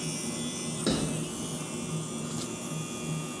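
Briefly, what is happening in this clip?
Small electric motor running steadily, turning a tiny 3D-printed gear ring, with a hum that swells and fades regularly as it turns.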